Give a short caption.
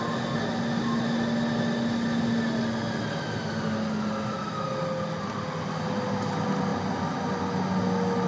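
Regional jet's turbofan engines heard from inside the cabin.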